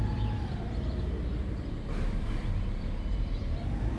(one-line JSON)
{"title": "Neuflize - Eboueurs", "date": "2017-07-05 18:14:00", "description": "Le lundi matin vers 6h30, c'est le ramassage des ordures.", "latitude": "49.41", "longitude": "4.30", "altitude": "82", "timezone": "Europe/Paris"}